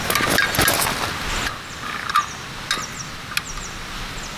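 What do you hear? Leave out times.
Sharp metallic clicks and ticks of a compact folding butane camping stove being handled, its pot-support arms swung open and snapped into place.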